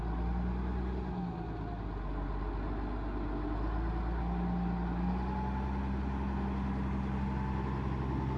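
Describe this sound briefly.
Caterpillar 140G motor grader's diesel engine running steadily while it grades the sub-base, with a faint wavering whine above the engine note.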